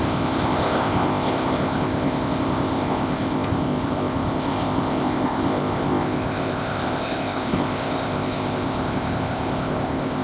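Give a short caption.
Fishing boat's engine running steadily as it motors through the surf, a low drone over the rush of breaking waves and bow wash.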